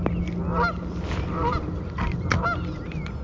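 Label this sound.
goose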